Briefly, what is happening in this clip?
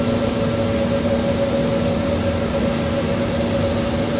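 Airbus A320neo-family airliner's jet engines running at taxi idle: a steady rushing whine with two constant hum tones.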